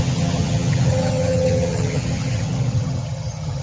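A motorboat's engine drones steadily across the lake and fades away about three seconds in, as the boat passes. Partway through, a single short falling call sounds faintly over it.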